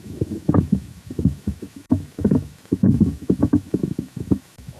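Irregular low thumps and knocks, several a second, in uneven clusters.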